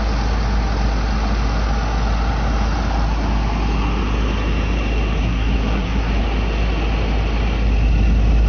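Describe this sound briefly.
Engines of sand-pumping barges running steadily with a constant low rumble.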